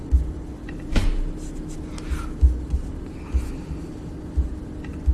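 Computer mouse clicks picked up by a desk microphone: about seven soft, low thumps at irregular intervals, with a few fainter clicks, over a steady faint hum.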